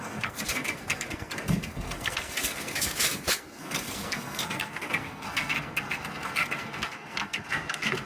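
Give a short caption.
Hailstorm: hailstones clattering down on roofs and ground in a dense, irregular patter of sharp hits over the hiss of heavy rain.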